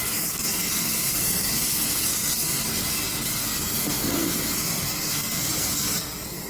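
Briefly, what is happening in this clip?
Bacon, button mushrooms and shallots frying in hot fat in a pan.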